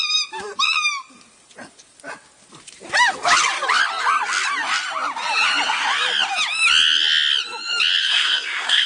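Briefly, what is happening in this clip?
Chimpanzees calling.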